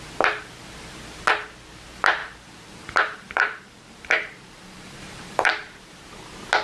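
Bubbles of a silicone Pop It fidget toy pushed through one at a time from the louder side: eight sharp pops, each with a short ring, coming irregularly about a second apart.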